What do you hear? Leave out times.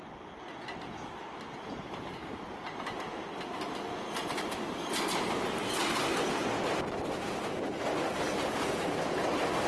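R142A subway train pulling into a station and braking to a stop. The rail noise grows louder.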